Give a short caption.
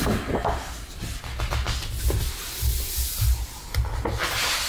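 Pages of a large hardcover book being turned and smoothed by hand: several papery swishes and rustles, with the soft rub of hands sliding over the pages and small taps.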